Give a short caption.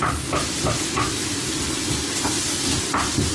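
Vegetables sizzling steadily in coconut oil in a frying pan as they are stirred with a wooden spatula.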